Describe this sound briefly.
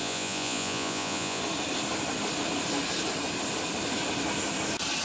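Large band saw running, its blade cutting through a wooden log: a loud, steady rushing noise whose tone shifts a few times.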